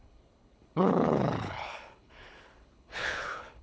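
A man's strained vocal grunt on the last hard rep of an explosive resistance-band chest press, starting sharply about a second in and falling in pitch, then a forceful breathy exhale near the end as he recovers from the set.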